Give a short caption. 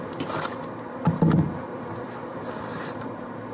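Bags and cases being set down and shifted on a wooden desk: a series of knocks and thumps.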